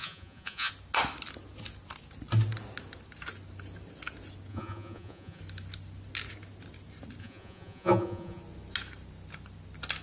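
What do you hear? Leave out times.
Plastic clicks and snaps from a Logitech M220 wireless mouse as it is handled and its shell is pressed back together.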